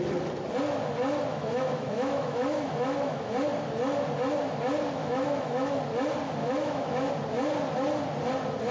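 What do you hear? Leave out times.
Williams FW14 Formula 1 car's Renault V10 running on warm-up in the garage.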